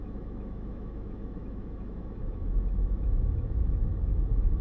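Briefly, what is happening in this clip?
Car interior road noise: a steady low hum.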